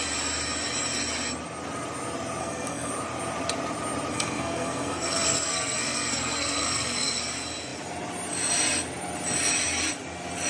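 Metal lathe turning the steel shaft of an air-compressor screw rotor, with the cutting tool squealing high-pitched against the metal. Near the end the squeal comes and goes in four short bursts about a second apart.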